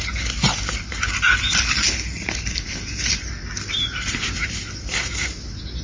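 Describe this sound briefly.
Dogs making short, scattered sounds.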